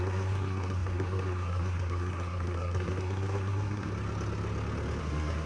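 Diesel tractor engine running steadily with an even, low drone.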